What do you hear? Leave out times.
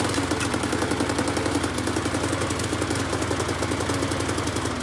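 Briggs & Stratton lawnmower engine running steadily with a fast even firing beat.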